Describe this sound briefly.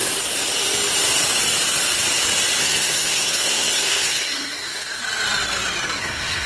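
Handheld circular saw cutting through a WPC (wood-plastic composite) door board.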